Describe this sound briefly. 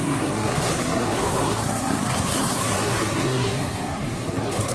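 Several demolition derby cars' engines running and revving at once, their pitch rising and falling, with a few sharp knocks of cars colliding.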